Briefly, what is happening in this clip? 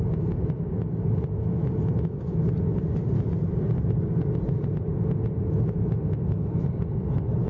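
Steady cabin noise of a Boeing 737-900ER in descent, heard from a window seat over the wing: a deep, even rumble of its CFM56 turbofan engines and the airflow over the fuselage.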